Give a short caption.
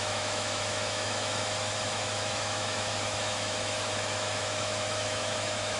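Stump grinder engine running steadily under load while the spinning cutter wheel grinds into a tree stump, throwing chips.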